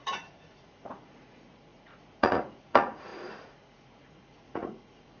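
Ceramic plates set down on a kitchen countertop: two loud knocks about half a second apart near the middle, with a few lighter knocks before and after as the plates are moved into place.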